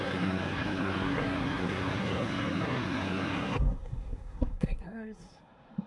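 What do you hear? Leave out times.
Petrol cylinder lawn mower running steadily with its scarifying/lawn-rake cassette fitted, raking up leaves.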